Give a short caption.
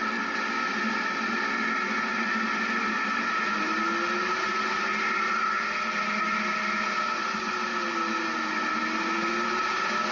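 Jeep Wrangler engine running at low revs while crawling up a rocky trail, its pitch slowly rising and falling with the throttle, over a steady high whine.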